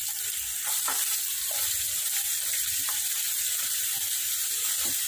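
Chopped onions sizzling in hot oil in a steel kadhai, with a few clinks of a steel spoon against the pan as they are stirred.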